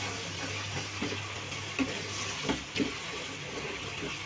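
Papaya halwa sizzling in ghee and syrup in a nonstick kadhai while a spatula stirs it, with a few knocks of the spatula against the pan. The sugar syrup is being cooked down to thicken the halwa.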